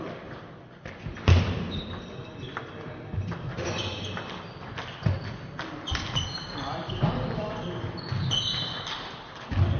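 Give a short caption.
Table tennis balls clicking off bats and tables in a sports hall: sharp ticks at irregular intervals, over people's voices.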